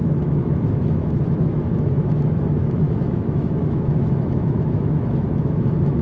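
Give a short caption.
Airbus A350-900 cabin noise in flight: a steady low drone of airflow and engines, unchanging throughout.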